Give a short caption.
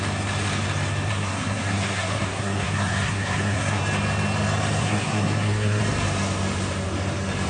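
Cat 299D compact track loader running hard, its diesel engine droning under load while the forestry mulcher drum spins with a steady high whine.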